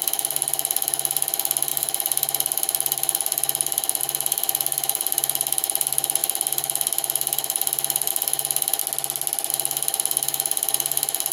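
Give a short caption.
Film projector running steadily.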